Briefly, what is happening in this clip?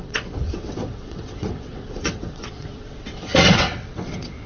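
Scattered plastic clicks and knocks from handling a washing machine water inlet valve while a rubber fill hose is pushed onto its port.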